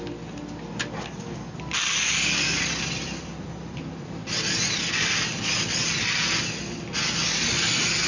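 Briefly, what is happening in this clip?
Toy remote-control car's small electric drive motor and gears whirring.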